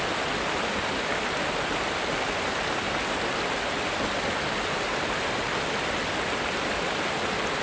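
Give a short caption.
Small water cascade spilling over a low stone weir into a stream: a steady, unbroken rush of falling and splashing water.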